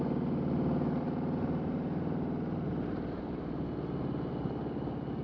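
Harley-Davidson Road King Special's V-twin engine running steadily at cruising speed, heard over wind and tyre noise.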